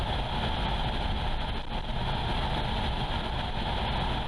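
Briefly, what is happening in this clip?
Car driving steadily along an open road: constant engine and tyre rumble, heaviest in the low end, with a hiss over it.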